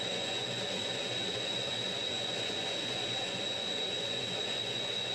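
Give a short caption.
MiG-15 jet fighter's centrifugal-flow turbojet running in flight: a steady high whine over a rushing noise. The whine sinks slowly in pitch throughout, as the engine eases back while the jet descends toward a runway.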